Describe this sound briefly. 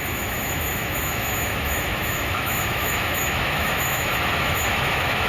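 Electric locomotive hauling a freight train of open wagons approaching, the steady noise of the train running on the rails growing evenly louder as it nears.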